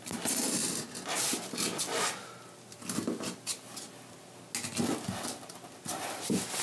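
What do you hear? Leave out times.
Utility knife cutting short slots and notches through foam board along a steel ruler: a series of short, separate cutting strokes.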